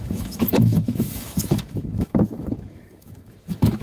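Fish and crushed ice being shifted by hand in a boat's fish hold: irregular knocks, thumps and rustling, with one sharp thump about three and a half seconds in.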